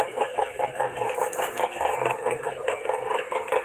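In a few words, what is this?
machine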